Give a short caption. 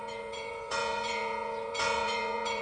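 Church bell tolling: about six slow, evenly spaced strokes, each ringing on and each louder than the one before.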